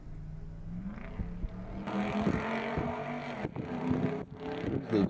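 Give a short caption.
A car engine idling, heard from inside the parked car as a steady low hum, with faint voices at times.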